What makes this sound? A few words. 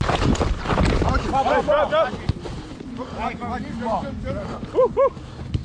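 microphone rumble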